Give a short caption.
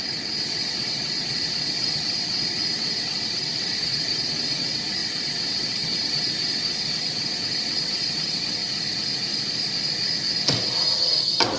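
Axis automatic milling machine running as its cutter mills the grooved pattern into a steel tea-processing roller: a steady high-pitched whine over an even mechanical hum.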